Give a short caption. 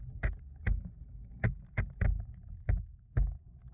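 Handling noise from a GoPro camera in its housing moving about inside a dry well.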